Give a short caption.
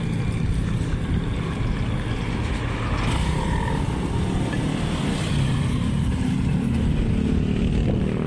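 Steady engine and wind noise of a vehicle driving along a highway, heard from on board.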